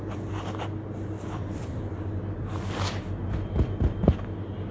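Hands crumbling and sifting a crumbly charcoal-and-sand mix with small white stones in a plastic tub, giving soft gritty rustles, then a few dull thumps about four seconds in as the palms pat down on the surface. A steady low hum runs underneath.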